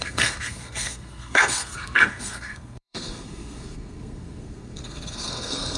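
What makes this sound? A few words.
dog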